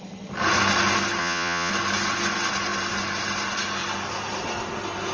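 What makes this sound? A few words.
pellet mill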